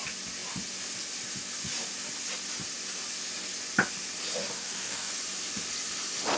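Steady hiss with scattered soft clicks of dogs' claws and paws shifting on a tile floor, and one sharper click about three and a half seconds in.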